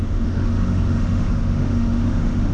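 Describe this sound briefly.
ATV engine running steadily while the quad is ridden along, a constant low drone that holds its pitch, with wind noise on the microphone.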